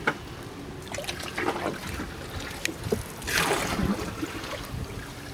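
Water lapping and trickling against the hull of a small boat adrift with its engine out of fuel, with scattered small knocks and one louder splash a little past halfway.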